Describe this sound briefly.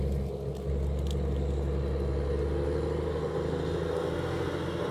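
Case IH Steiger 450 HD tractor's diesel engine running steadily under load while pulling a disc ripper through the soil. It passes close by.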